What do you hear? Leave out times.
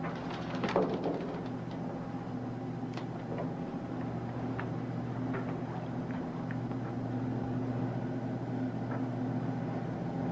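Steady low drone of a patrol boat's machinery, with a few light knocks and clanks on deck.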